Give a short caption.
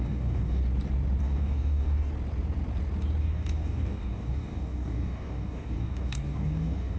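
A steady low rumble with a few short faint clicks, the clicks from a small diecast model car being handled and turned in the fingers.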